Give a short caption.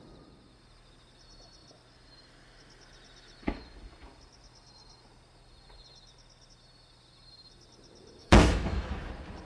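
Aerial firework shells bursting.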